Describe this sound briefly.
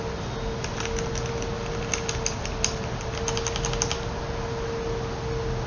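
Computer keyboard keys tapped in several short, quick runs of clicks, over a faint steady hum.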